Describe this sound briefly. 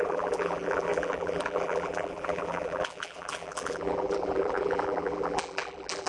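Many glass marbles rolling down wavy grooved wooden slopes: a dense rattle of rolling with many sharp clicks as the marbles knock against each other and the groove walls.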